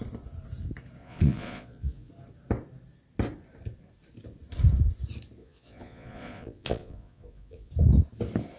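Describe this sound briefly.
Hands working on a motorcycle front brake master cylinder: the metal housing, lever and tools click, knock and scrape together in scattered handling noise.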